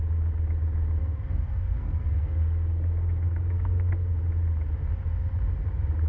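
Side-by-side UTV engine running at low speed, a steady low drone that turns briefly unsteady about one and a half seconds in.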